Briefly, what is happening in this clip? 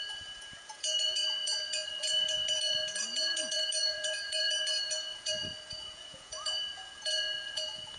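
Cowbells on grazing cattle clanking on and off, several bells ringing together and struck again and again.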